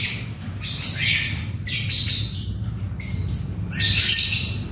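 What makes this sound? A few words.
squirrel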